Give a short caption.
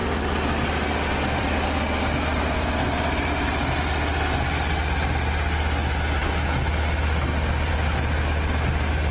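Steam locomotive #630, a 2-8-0, pulling its train slowly away over a steady low rumble.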